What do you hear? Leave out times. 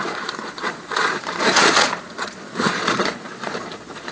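Pet rats scrabbling and rustling through pellet bedding as they push an egg around the cage floor.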